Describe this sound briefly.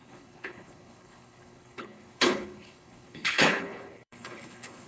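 Ball-peen hammer striking hot steel on an anvil: a few single blows.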